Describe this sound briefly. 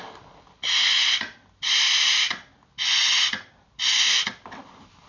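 Breaths blown into a 24-inch latex balloon to inflate it by mouth.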